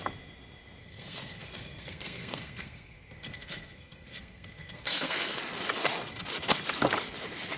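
Close rustling and scratching: scattered crackles at first, then a louder run of dense scrapes and crackles from about four and a half seconds in, over a faint steady high tone.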